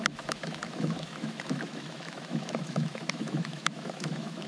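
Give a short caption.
Rain falling on the lake and the kayak, with many sharp ticks of drops landing close to the microphone.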